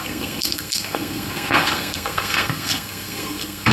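A few small sharp clicks and knocks from hand-handling at the workbench, with one louder knock near the end.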